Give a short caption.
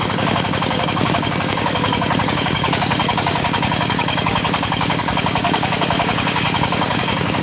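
Portable diesel-powered circular sawmill ripping a teak log: the engine runs steadily under load while the large saw blade cuts along the wood. The sound stays even and unbroken throughout.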